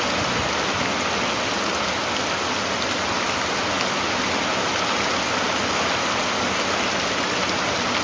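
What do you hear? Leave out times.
Heavy rain falling steadily, a dense, even hiss that does not rise or fall.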